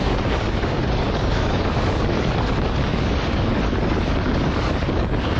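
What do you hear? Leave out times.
Heavy, steady wind buffeting on an action-camera microphone on a motorcycle at highway speed, about 100 km/h.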